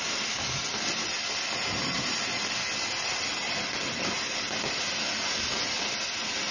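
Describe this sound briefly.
Hand-held stick sparkler firework burning with a steady spitting hiss as it sprays sparks, with a few faint crackles.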